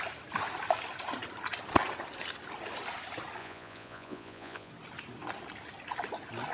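Water splashing and sloshing irregularly as men wade waist-deep through a muddy stream. There is a sharp slap of water about one and a half seconds in.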